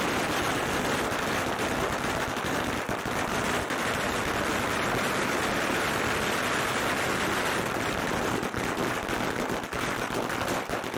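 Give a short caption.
A 39,000-cracker string of red firecrackers going off in one continuous, rapid crackle of pops.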